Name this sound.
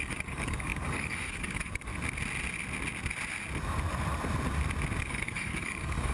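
wind noise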